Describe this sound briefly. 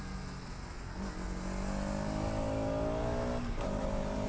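Bajaj Pulsar RS 200's single-cylinder 200 cc engine on the move through its stock exhaust, revving and changing gear.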